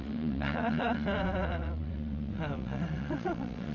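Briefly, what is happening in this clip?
Steady low rumble of wind and street noise picked up while riding a bicycle.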